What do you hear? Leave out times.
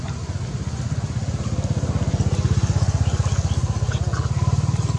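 A small engine running steadily, a low hum with an even fast throb that swells a little and eases again.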